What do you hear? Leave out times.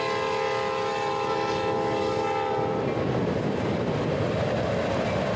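Kansas City Southern freight locomotive's air horn sounding a chord in two long blasts.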